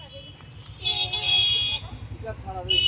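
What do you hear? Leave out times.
Vehicle horns honking in road traffic.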